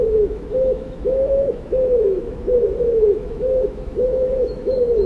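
Common wood pigeon cooing: an unbroken run of low, hooting coos, about three every two seconds.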